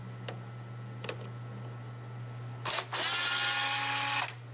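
Hand-held power driver, blipped once and then run for about a second and a half, its motor rising in pitch as it spins up and stopping abruptly, backing out one of the cover screws on an AC dual-action mechanical fuel pump. A few light clicks come before it as the bit is set on the screw.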